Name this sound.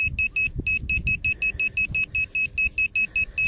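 pinpointer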